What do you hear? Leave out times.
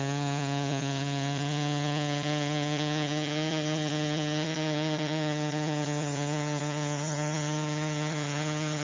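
Husqvarna 390XP two-stroke chainsaw running at full throttle while cutting lengthwise through a large log.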